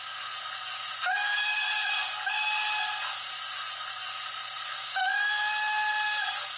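A DCC sound decoder (Zimo MX644 with a YouChoos Great Central J11 sound file) plays a steam locomotive whistle through a 28 mm speaker in a model's tender. There are three blasts, two short ones close together and then a longer one, each sliding up slightly in pitch as it starts, over a steady hiss of steam.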